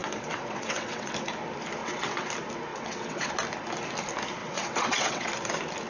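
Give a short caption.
Gloved hands peeling open and handling the wrappers of sterile medical supplies.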